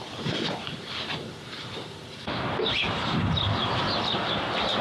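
A few soft footsteps, then a steady outdoor hush cuts in with small birds chirping repeatedly. Near the same moment a glass entrance door is pushed open with a click and a low thud.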